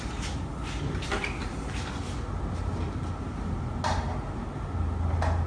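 A portable PA speaker being lifted and seated onto a speaker stand's pole, with a few sharp knocks and clunks as it is handled, the clearest near the middle and about a second later, over a steady low hum.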